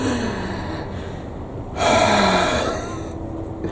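A man's short vocal sound at the start, then a long exhaled sigh about two seconds in: dismay at a wiper rubber refill that does not fit.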